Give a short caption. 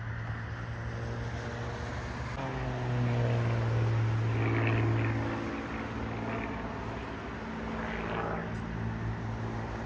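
A small aerobatic propeller plane's engine drones, its pitch and loudness swelling and fading as it manoeuvres.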